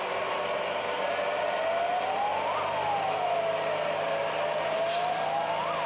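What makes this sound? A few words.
siren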